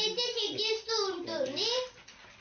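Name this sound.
child speech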